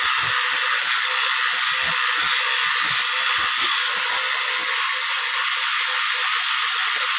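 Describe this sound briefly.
Rotating electric toothbrush running steadily in the mouth, its motor buzz mixed with the hiss of bristles scrubbing the teeth.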